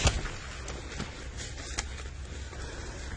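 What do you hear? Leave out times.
Footsteps crunching and rustling over dry leaf litter and fallen twigs.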